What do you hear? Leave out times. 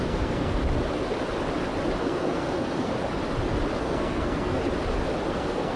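Shallow mountain river rushing steadily over boulders in small rapids.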